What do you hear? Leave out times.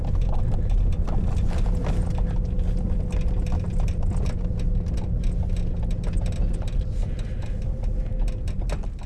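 Car driving slowly over a gravel road, heard from inside the cabin: a steady low rumble of engine and tyres, with many scattered crunches and clicks of gravel under the tyres.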